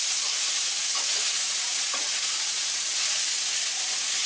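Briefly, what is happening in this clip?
Soaked poha (flattened rice) being stirred and fried in a metal kadhai: a steady sizzle, with the metal spatula scraping and knocking against the pan a few times.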